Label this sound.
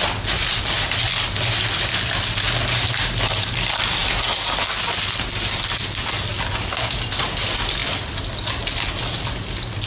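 aluminium foil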